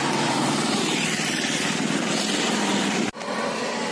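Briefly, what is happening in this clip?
Highway traffic noise: a vehicle's engine swells louder as it passes close by.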